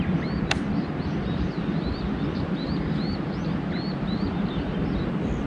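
A bird singing a long series of short, quick chirps, about two a second, faint over steady outdoor ambience. One sharp click sounds about half a second in.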